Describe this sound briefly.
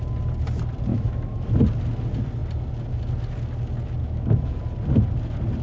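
Rain falling.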